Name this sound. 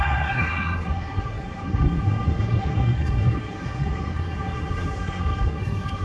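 train horn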